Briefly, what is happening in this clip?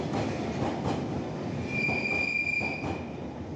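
London Underground 1972 Stock tube train running into the platform, a steady rumble broken by many irregular wheel clicks and knocks over the track.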